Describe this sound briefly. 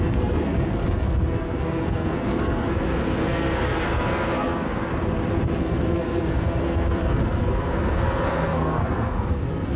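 Riding noise picked up by a camera mounted on a moving bicycle: steady road and wind rush with constant rattling clicks from the mount as it shakes over the tarmac.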